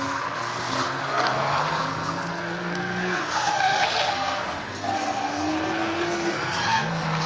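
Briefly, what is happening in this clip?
Drift car engines revving hard, their pitch climbing, falling back and holding as the cars slide, over the screech of tyres.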